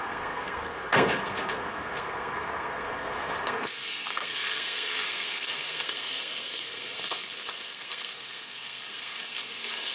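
A single heavy thud about half a second in, as the boxed evaporative cooler is set down on the wooden pallet work area. After a sudden change in the background, light clicks and taps sound over a steady hiss.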